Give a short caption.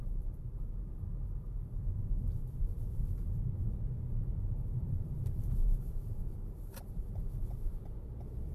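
Toyota Corolla hatchback cabin noise picked up by a windshield dash cam's microphone while driving: a steady low rumble of road and engine noise.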